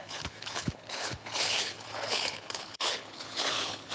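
Footsteps crunching through dry fallen leaves at a walking pace, a crunch every half to three-quarters of a second.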